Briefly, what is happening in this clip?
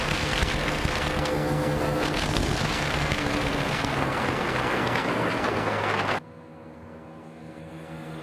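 Onboard sound of a Honda CB150F's single-cylinder engine being ridden hard, under heavy wind noise on the microphone.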